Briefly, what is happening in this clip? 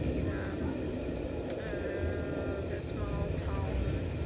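Steady low rumble of a passenger train running, heard from inside the carriage, with a person's voice talking over it.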